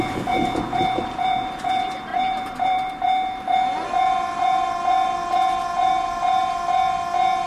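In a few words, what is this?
railway crossing train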